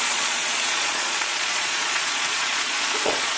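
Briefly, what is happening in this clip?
Mushrooms and vegetables sizzling and steaming in a hot frying pan just after liquid birch sap has been poured into the hot oil, stirred with a wooden spatula.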